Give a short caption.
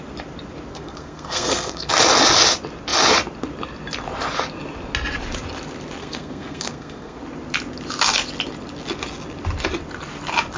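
Close-miked eating sounds of a person chewing and slurping spicy stir-fried instant noodles: many small wet clicks of chewing.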